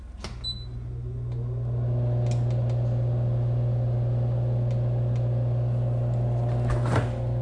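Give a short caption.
Countertop electric convection oven being switched on.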